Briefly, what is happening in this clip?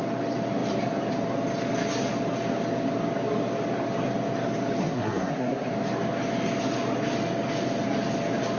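Steady machine hum with a constant mid-pitched tone over a broad noisy rumble, unchanging throughout, with a few faint clicks.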